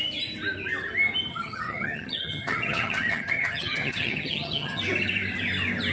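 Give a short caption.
Many caged songbirds singing at once, their chirps and calls overlapping in a dense, unbroken chorus.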